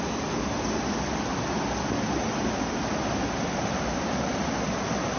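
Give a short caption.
Steady rush of a mountain creek flowing over rocks in a small cascade.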